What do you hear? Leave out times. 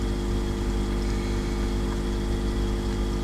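Aquarium pump humming steadily: a constant low electric hum made of several level tones, with a faint hiss above it.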